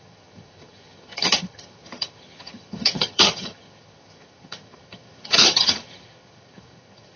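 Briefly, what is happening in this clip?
Sheets of coloured paper being handled and cut on a glass tabletop: a few short, separate rustles and snips.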